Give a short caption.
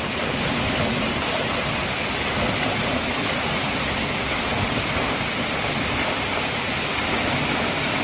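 Waterfall pouring down a rock face into a plunge pool: a steady, unbroken rush of falling and splashing water.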